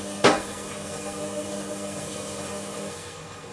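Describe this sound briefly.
Logik L612WM13 front-loading washing machine tumbling a wet load in its wash.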